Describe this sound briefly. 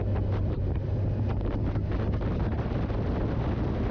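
Heavy wind buffeting the microphone while travelling, with a steady low drone underneath.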